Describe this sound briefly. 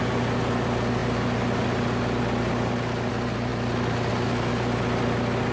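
Caterpillar 3208 V8 diesel engine of a 150 kW generator set running steadily at constant speed.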